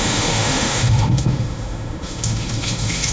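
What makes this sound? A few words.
water tap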